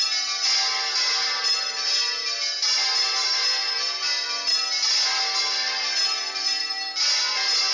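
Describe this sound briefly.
Several church bells swinging full circle on counterweighted headstocks in a general peal (Spanish-style volteo), their strokes overlapping in a loud, continuous clangour.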